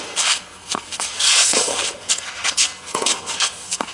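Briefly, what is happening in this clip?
Tennis rally.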